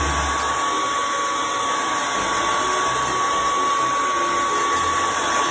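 Conair hand-held hair dryer running steadily on one setting: a constant rush of blown air with a steady high whine.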